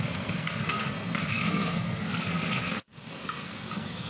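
Chicken and browned onions frying in oil in a large aluminium cooking pot, stirred with a long metal ladle, over a loud, steady low rumble. The sound cuts out for an instant about three seconds in, then resumes.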